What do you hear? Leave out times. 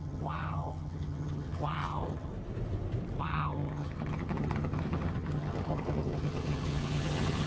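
Automatic car wash heard from inside the car: a steady low rumble of the wash machinery and water on the car body.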